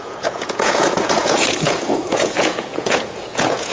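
Stanley knife cutting through aluminium-foil flexible duct, the foil crinkling in an irregular run of crackles and clicks.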